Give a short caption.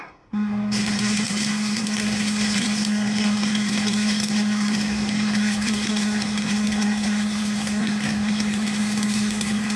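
Stick-welding arc burning 7014 electrodes at high amperage, a steady crackling sizzle as a steel chain hook is welded onto the tractor's pallet forks.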